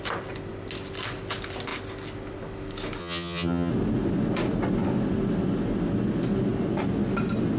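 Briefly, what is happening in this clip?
Kitchen knife cutting through cabbage leaves onto a plastic cutting board in quick, irregular crisp chops.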